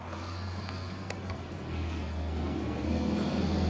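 Car engine running outdoors with a steady low hum, growing a little louder in the second half; a few faint clicks about a second in.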